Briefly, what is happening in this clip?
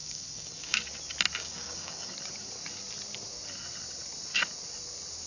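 Steady high-pitched insect chorus.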